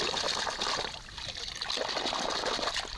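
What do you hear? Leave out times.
Water splashing and sloshing as a plastic toy truck is swished back and forth by hand through muddy water to wash it, in irregular splashes with a couple of brief lulls.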